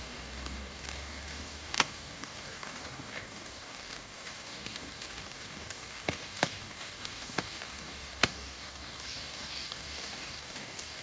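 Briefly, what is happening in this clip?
Light rain falling steadily and faintly, with about six sharp single drip taps standing out at scattered moments.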